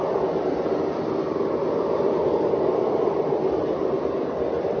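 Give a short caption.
An O gauge model train running on the layout track, giving a steady rumble of motor and wheels.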